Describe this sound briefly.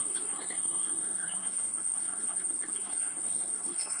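Birds chirping.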